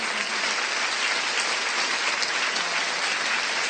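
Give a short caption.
A large audience applauding, a steady dense clapping that holds at an even level.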